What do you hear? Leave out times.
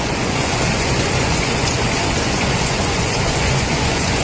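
Heavy rain falling on a flat concrete rooftop: a dense, steady hiss with no let-up.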